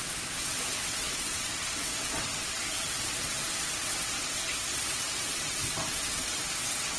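Fresh wild mushrooms (chanterelles, boletes and russulas) sizzling steadily in olive oil in a nonstick pan over a high gas flame.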